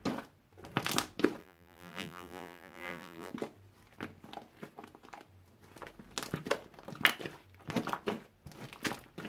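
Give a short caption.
Fluffy slime made of clear slime and shaving foam being worked by hand, crackling and popping.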